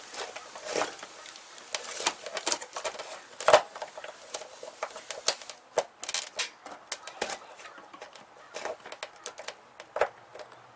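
Irregular clicks, taps and rustles of a VW Corrado's wiring harness and plastic loom being worked and pulled out by hand, with a sharper knock about three and a half seconds in.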